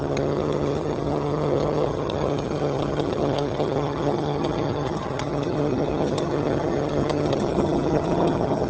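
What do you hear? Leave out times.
Truck engine running steadily as the truck hauls a combine harvester along a dirt road.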